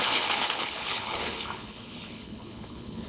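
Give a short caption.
Commercial toilet with a chrome lever-handle flushometer valve flushing.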